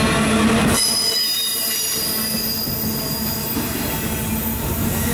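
Double-stack intermodal well cars rolling past, their wheels rumbling on the rails. About half a second in, a high-pitched wheel squeal sets in and fades over the next few seconds.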